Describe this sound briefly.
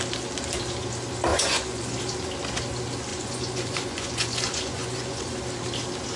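Mushrooms frying in oil in a pan.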